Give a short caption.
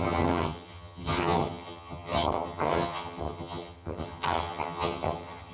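Cardboard box being opened and unpacked by hand.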